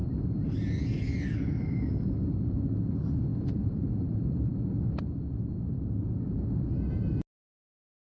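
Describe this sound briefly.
Steady low rumble of an airliner cabin, its engine and air noise unbroken. Faint high voice-like calls rise above it a few times.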